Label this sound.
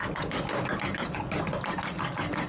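egg beating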